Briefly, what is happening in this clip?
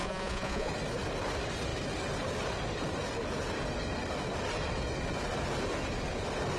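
A string of empty coal cars rolling past, their steel wheels clacking over the rail joints with a faint squeal.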